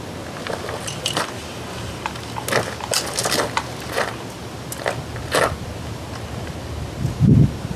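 Handling noise from an AR-style .223 rifle being lifted and shouldered: a few sharp clicks and light knocks, the loudest about two and a half seconds in, then a soft low thump near the end.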